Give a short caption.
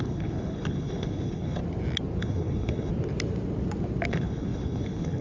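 Steady low background noise with a few sharp clicks.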